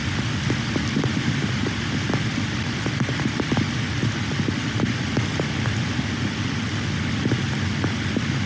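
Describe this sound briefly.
Steady rain, with sharp, irregular ticks of drops over an even low rumble.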